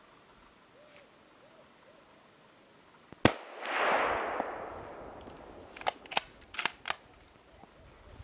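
A close gunshot from a hunting gun about three and a half seconds in, its report rolling away over about two seconds, followed by four fainter, sharp shots in quick succession.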